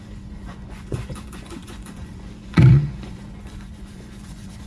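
A few faint handling clicks, then one short, loud knock about three seconds in, a plastic spray bottle of cleaner being set down on a glass-topped workbench. A steady low hum from the ventilation hood runs underneath.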